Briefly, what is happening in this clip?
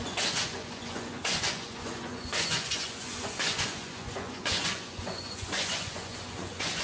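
Automatic wire mesh welding machine running.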